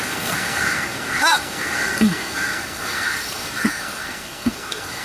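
Crows cawing: one loud caw about one and a half seconds in, then fainter calls repeating in the background.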